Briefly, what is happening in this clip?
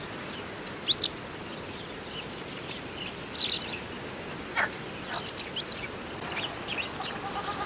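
A riverside bird chorus: many short high chirps and calls from several birds.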